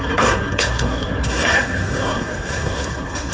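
Steel spoon knocking and scraping against a stainless steel plate and bowl as fried potato pieces are pushed off into the marinated chicken: a few sharp clinks, the loudest one near the end.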